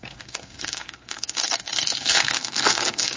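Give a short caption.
Foil trading-card pack wrapper crinkling as it is torn open and crumpled.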